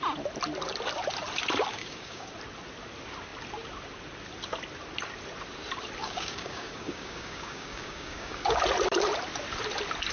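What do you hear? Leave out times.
Shallow stream water trickling.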